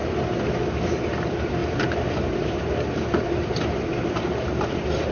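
Saucepan of macaroni and cheese cooking on an electric stove, with light clicks and pops scattered over a steady kitchen hum.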